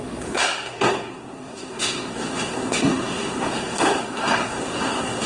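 A John Deere LX178 lawn tractor being shaken by hand with its engine off: about six sharp knocks and clunks of its metal and plastic parts, roughly a second apart.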